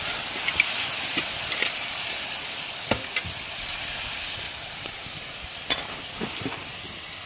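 Chopped tomatoes sizzling in hot oil in an aluminium pan over a wood fire, with a ladle stirring them. The sizzle slowly fades, and a few sharp clicks and pops stand out from it.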